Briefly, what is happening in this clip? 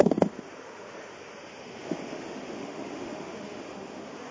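Steady rushing of surf on a beach.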